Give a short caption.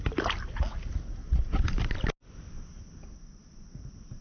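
Steady high-pitched drone of insects.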